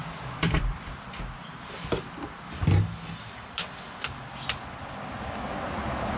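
The door of an EverChill compact refrigerator being handled and swung open: a few knocks and clicks, the loudest about two and a half seconds in, followed by lighter clicks.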